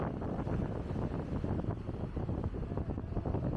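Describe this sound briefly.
Wind buffeting the microphone, with the wash of breaking surf underneath.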